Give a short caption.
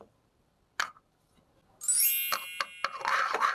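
Small plastic toy kitchenware being handled and set down: scattered clicks, taps and rubbing of little plastic bowls, pots and utensils.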